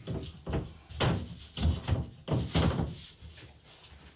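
A plasterboard ceiling sheet knocking and thumping against the timber ceiling battens as it is pushed up and shifted into place: five or six dull knocks in the first three seconds, then quieter.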